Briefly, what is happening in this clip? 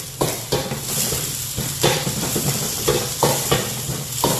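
Sliced onions and garlic sizzling in hot oil in a wok, with a metal ladle scraping and knocking against the wok as they are stir-fried.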